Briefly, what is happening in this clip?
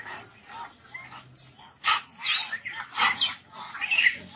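High-pitched animal calls.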